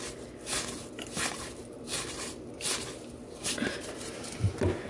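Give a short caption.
Cardboard baseball cards being flipped through by hand.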